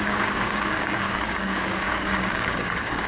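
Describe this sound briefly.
Wind rushing and buffeting over a camera's built-in microphone during an e-bike ride.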